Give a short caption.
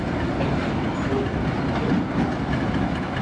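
Passenger train passing close below, the coaches' wheels running over the rail joints in a steady clickety-clack over the rumble of the moving cars.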